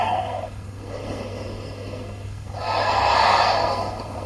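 A woman's quiet, slow breaths close to the microphone as she holds a stretch: one breath fading out in the first second, then a second, longer breath from about three seconds in to just past four.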